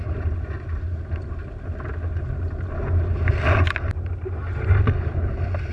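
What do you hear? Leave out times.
Wind buffeting the microphone of a camera mounted in a GP14 sailing dinghy, over water rushing along the hull, with a few sharp knocks from the boat.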